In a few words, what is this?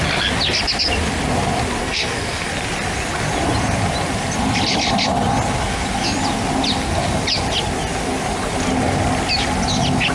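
bird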